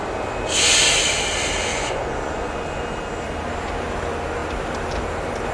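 Low, steady rumble from a commercial's soundtrack during a fight scene, with a brief hiss about a second in that lasts just over a second.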